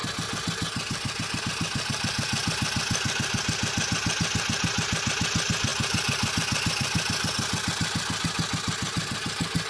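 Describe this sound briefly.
1947 Wolseley WD II single-cylinder stationary engine running steadily at idle, an even train of firing beats.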